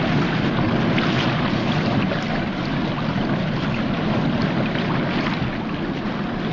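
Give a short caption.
Tidal water washing and rushing over mudflats as the flood tide comes into the river estuary: a steady wash of moving water.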